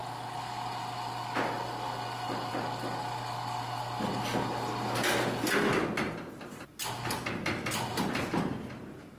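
Sheet-steel body shell of a 1965 VW Beetle clunking and knocking as it is lowered and seated back onto its chassis by hand, with the loudest clunks about five seconds in. A steady hum runs underneath and partly stops about halfway.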